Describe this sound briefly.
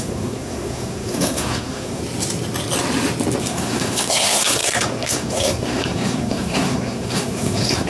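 Crunching bites into a puffed snack stick, with crinkling of its plastic wrapper.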